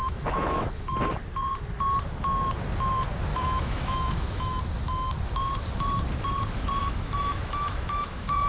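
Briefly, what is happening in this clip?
Wind buffeting the microphone in flight under a paraglider.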